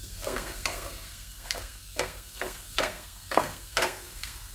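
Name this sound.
stirring pan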